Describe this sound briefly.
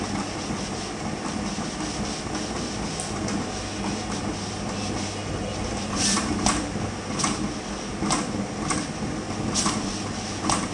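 Wide-format plotter running with a steady mechanical hum as the printed sticker sheet feeds through.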